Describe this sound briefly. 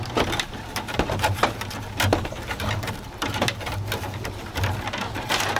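Thin split-bamboo strips rustling, clicking and scraping against each other and on a bamboo slat floor as they are woven by hand into a basket base: many quick, irregular clicks and crackles.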